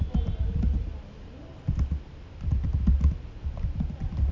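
Typing on a computer keyboard: quick runs of keystrokes, with a short pause about one and a half seconds in.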